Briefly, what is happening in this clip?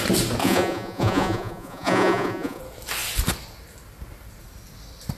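A wooden door being handled indoors: rustling and knocks.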